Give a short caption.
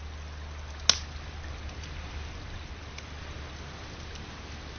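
A steady low rumble and hiss of the shore's background.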